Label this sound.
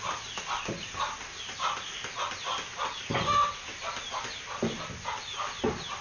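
rice paddle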